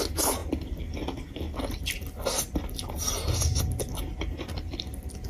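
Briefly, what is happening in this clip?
Close-miked chewing and mouth sounds of eating baked chicken.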